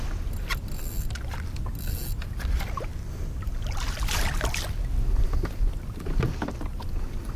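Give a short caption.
A kayak drifting on choppy water: water lapping and splashing against the hull, with wind rumbling on the microphone and scattered knocks.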